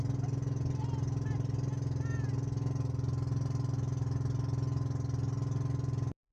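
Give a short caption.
Boat engines running steadily under way, loud with a rapid pulsing beat.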